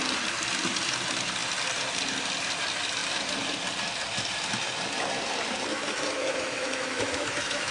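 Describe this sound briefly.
HO scale model train running on its track: a steady whir from the small electric motor with a light, constant clicking and rattle of the wheels over the rails.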